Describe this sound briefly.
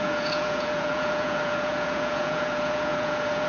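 Carving knife whittling a wooden block by hand: scattered faint clicks as the blade slices off chips. A steady hum with a constant whine runs underneath and is the loudest sound.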